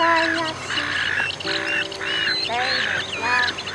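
Many waterbirds calling at once: wavering, honking duck- and goose-like calls overlap, with higher chirps and whistles above them.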